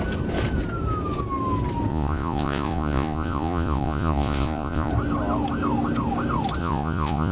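Police car siren, starting as a slow wail and switching about two seconds in to a fast yelp of roughly two rises and falls a second. Under it is the steady rumble of the patrol car's engine and tyres at about 70–77 mph.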